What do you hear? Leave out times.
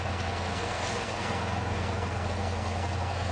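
Scania 164L 480's 16-litre V8 diesel running at steady revs, heard from inside the cab.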